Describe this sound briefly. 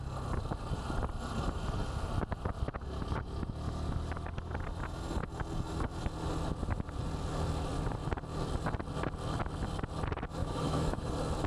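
Motorcycle riding along a city road: a steady engine and road rumble with continuous flutter.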